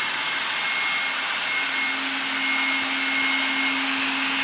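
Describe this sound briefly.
Electric spindle of a robot-arm CNC router spinning at high speed as its cutter mills a block of EPS foam: a steady whine over a continuous rushing hiss.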